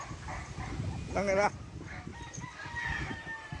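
A rooster crowing: one long drawn-out call through the second half.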